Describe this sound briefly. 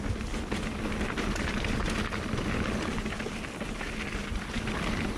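Mountain bike riding a dirt trail: continuous tyre noise over the ground, with frequent clicks and rattles from the bike over roots and stones.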